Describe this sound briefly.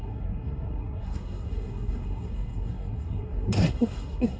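Steady low rumble of a car heard from inside its cabin.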